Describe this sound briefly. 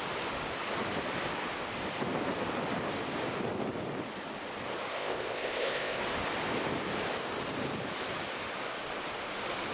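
Sea rushing and breaking along the hull of an IMOCA 60 racing yacht under sail, with wind buffeting the microphone.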